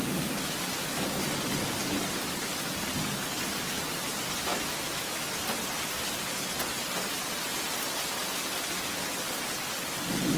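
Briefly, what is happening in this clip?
Steady rain with rolls of thunder.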